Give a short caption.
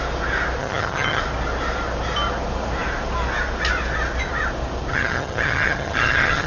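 Scattered high chime tones, with two spells of harsh, repeated bird calls.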